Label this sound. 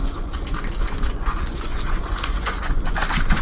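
plastic bag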